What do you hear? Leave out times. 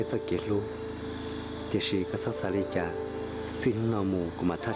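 Crickets chirring steadily, one unbroken high trill running under the voices.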